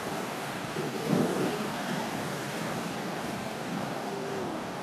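Surf breaking and washing up on a sandy beach in a steady noisy rush, with a brief louder surge about a second in. Faint voices of people in the water come through now and then.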